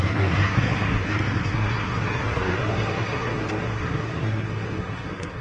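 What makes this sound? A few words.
engine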